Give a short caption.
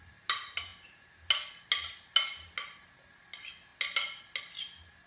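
A spoon pushing chopped onion off a plate into a glass mixing bowl, clinking against the plate and bowl: a dozen or so sharp taps at irregular intervals.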